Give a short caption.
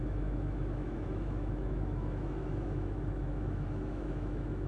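Interior of a Singapore MRT Circle Line train pulling slowly into a station.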